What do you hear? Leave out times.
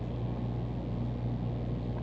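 Street ambience: a steady low mechanical hum, with several short runs of rapid high chirps over it.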